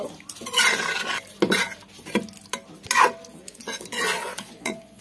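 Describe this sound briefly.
Metal ladle stirring a thick jackfruit and potato curry in an aluminium pressure cooker, in irregular strokes of scraping and clinking against the pot with wet squelching of the food.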